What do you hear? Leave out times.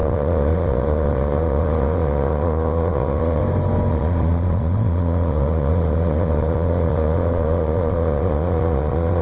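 Yamaha YZF-R7's parallel-twin engine running under way through an SC-Project exhaust, its pitch drifting gently with the throttle.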